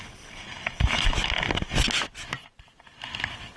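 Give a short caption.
Clothing and hand-handling noise rubbing against the body-worn camera's microphone as the angler works the rod and line.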